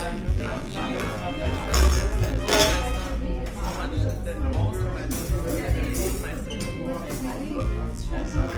friedelstraße: der sturm - cafe ambience, connecting future (attempt)
weincafe, friedelstr., berlin, a cold and gray spring day, early evening, cafe ambience. connecting a moment in time with nother one in the future. for franca.
Berlin, Germany, 29 May 2014, ~20:00